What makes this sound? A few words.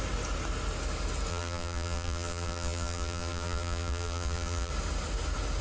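car exhaust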